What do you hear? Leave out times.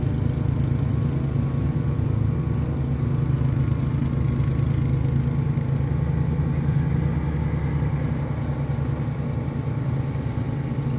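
Tortoiseshell mother cat purring steadily and loudly, close to the microphone, as her kittens nurse.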